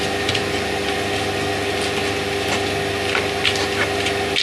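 A few light clicks and taps as laser-cut jigsaw puzzle pieces are pressed into place by hand, the sharpest one near the end, over a steady machine hum.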